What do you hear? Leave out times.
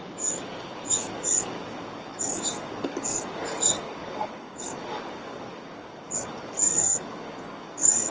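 Eurasian wren nestlings begging at the nest: short, very high-pitched cheeps in irregular runs.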